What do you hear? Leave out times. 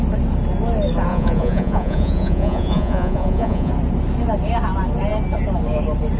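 Buses and road traffic running with a steady low engine rumble, and indistinct voices of people talking now and then.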